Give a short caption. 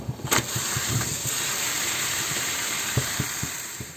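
Thin pumpkin crepe batter sizzling in a hot nonstick frying pan.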